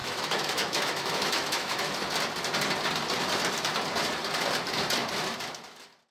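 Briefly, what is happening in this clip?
Steady rain falling.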